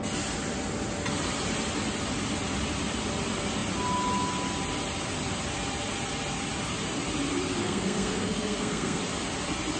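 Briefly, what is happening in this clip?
Steady hiss and hum from a stationary Class 444 Siemens Desiro electric multiple unit standing at the platform, its onboard equipment running.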